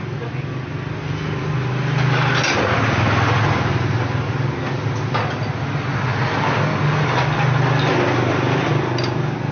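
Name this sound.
engine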